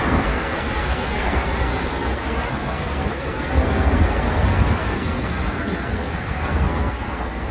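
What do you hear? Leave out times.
Wind buffeting the microphone, a low rumble that swells and fades, over the steady hum of road traffic.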